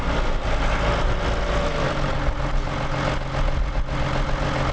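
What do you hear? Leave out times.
Ford tractor's diesel engine running steadily at low revs.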